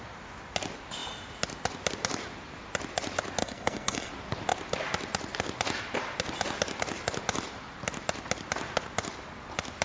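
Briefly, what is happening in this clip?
Boxing gloves slapping into focus mitts.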